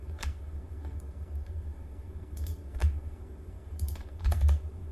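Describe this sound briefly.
Scattered keystrokes and clicks on a computer keyboard at an irregular pace, a few of them louder, over a steady low hum.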